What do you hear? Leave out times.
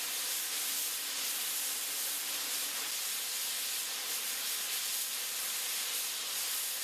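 Safety valves of an LMS Black 5 steam locomotive lifting and blowing off.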